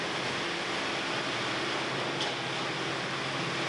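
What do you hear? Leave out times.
Diesel engine of a skid-steer loader running steadily while it is driven across the shed floor.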